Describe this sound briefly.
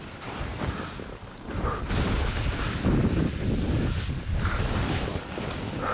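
Skis carving short turns down steep snow, each turn a surge of hissing, scraping snow spray, with wind buffeting the microphone.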